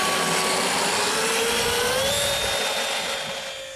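Radio-controlled model Airbus A320's twin engines whining at full power on the takeoff run. The pitch rises about two seconds in, then holds steady and fades near the end as the model lifts off and climbs away.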